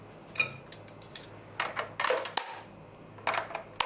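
A few short, scattered clinks and clatters of kitchen utensils being handled, the busiest stretch about two seconds in and ending in one sharp click.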